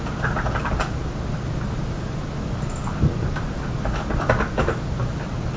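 Computer keyboard typing: a few short clusters of light keystrokes, over a faint steady low hum.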